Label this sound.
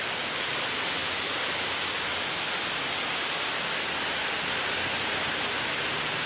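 rain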